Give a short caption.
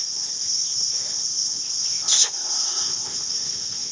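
Steady high-pitched drone of insects, such as crickets or cicadas, running throughout.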